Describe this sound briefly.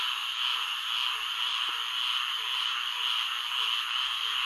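Florida swamp frog chorus: many frogs calling at once in a dense, steady chorus.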